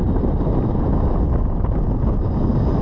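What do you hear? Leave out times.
Touring motorcycle engine running at cruising speed, heard from on the bike amid steady wind and road noise.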